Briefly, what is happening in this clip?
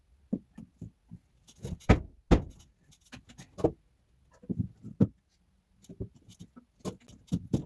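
White PVC drain pipe and elbow fittings knocking and clunking as they are handled and pushed together: a series of irregular knocks.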